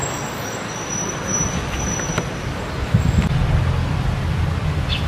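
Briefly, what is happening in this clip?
Outdoor ambience: a steady low rumble.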